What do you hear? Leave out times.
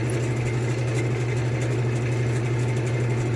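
Wood lathe running steadily with a long drill bit spinning in the headstock chuck, boring into a turned wooden chair spindle fed by hand. Short high-pitched squeals come from the cutting several times.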